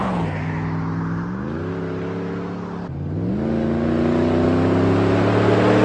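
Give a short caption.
Ram 1500 Hemi V8 pickup accelerating hard past and along the road.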